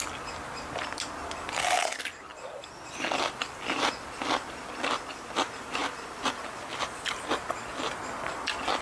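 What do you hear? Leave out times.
Close-up crunching of a raw red radish being bitten and chewed: a rapid run of crisp crunches.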